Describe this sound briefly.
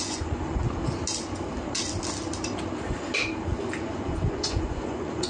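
Close-miked eating by hand from a steel plate: chewing and mouth sounds, with scattered sharp clicks as fingers tear roti and chicken leg pieces.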